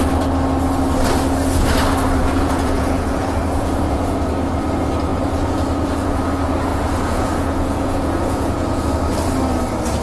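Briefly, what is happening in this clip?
Inside a moving city transit bus: the engine and drivetrain hum steadily over a low rumble, with occasional clicks and knocks.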